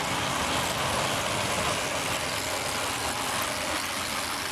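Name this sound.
steam truck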